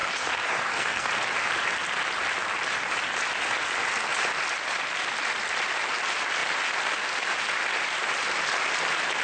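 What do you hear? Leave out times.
Audience applauding.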